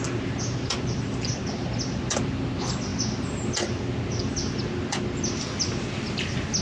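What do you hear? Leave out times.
Birds chirping with many short high calls over a steady low background rumble.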